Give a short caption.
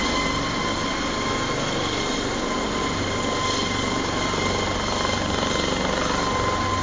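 Cargo helicopter hovering with a load slung on a long line beneath it.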